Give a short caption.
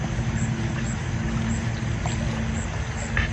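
A dog in a kayak making faint whimpering sounds, over a low steady hum that comes and goes.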